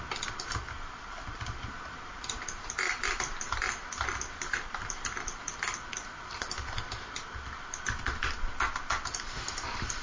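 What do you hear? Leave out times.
Computer keyboard keystrokes and clicks in irregular clusters.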